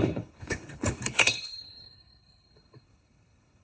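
Metal hand tools clattering on a workbench: a few quick knocks and rattles, then one metallic clink about one and a half seconds in that rings on briefly as it fades.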